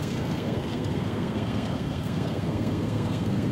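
Low, steady rumble of motor traffic on the road, growing louder toward the end.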